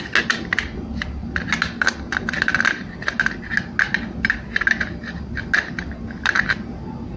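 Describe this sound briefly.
Plastic parts of a contactor clicking and rattling against the plastic housing as they are handled and fitted back together by hand: a run of light clicks in clusters.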